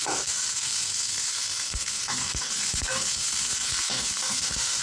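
Chopped onion sizzling in hot mustard oil in a steel pan, with a steel spoon scraping and clinking against the pan as it is stirred, several sharp clinks over the steady hiss, the loudest about four seconds in.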